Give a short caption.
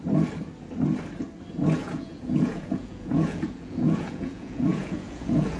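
Electrolux Ecológica LEC 12 top-loading washing machine in its wash-agitation stage: the central agitator swings back and forth, churning clothes through the water.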